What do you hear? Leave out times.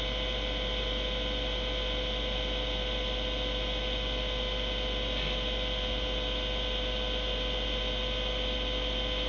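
Steady electrical mains hum with several constant high whining tones over a hiss, unchanging the whole time.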